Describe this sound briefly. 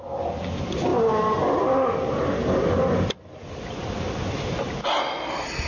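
A black bear, hit by a bow shot and out of sight in the woods, giving its death moan.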